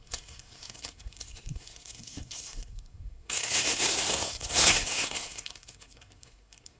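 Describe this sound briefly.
Plastic food packaging crinkling as it is handled and pushed onto a refrigerator shelf.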